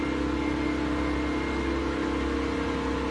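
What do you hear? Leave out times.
Machinery of a running sulphonation plant.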